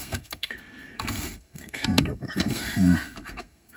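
Plastic LEGO bricks clicking and rattling as a built section is pressed onto the model and parts are handled, with several sharp clicks in the first second.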